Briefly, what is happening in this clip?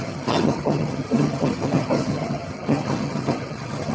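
Wheels of a moving passenger train clattering over rail joints and points while it pulls out of the station, heard from inside the coach: irregular sharp knocks and clicks over a steady rumble.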